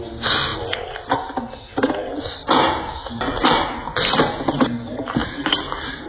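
Plastic dog treat puzzle clacking as a pug noses its pegs and sliding covers: a string of light knocks, about one a second, the sharpest about two and a half and three and a half seconds in.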